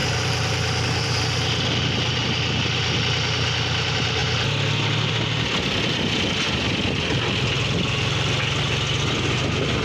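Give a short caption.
John Deere 5036D tractor's three-cylinder diesel engine running steadily on the move, heard from the driver's seat while towing a thresher.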